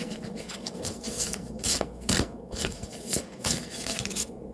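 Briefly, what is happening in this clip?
A Crow Tarot deck being shuffled in the hands: an irregular run of card clicks and snaps, a few louder than the rest.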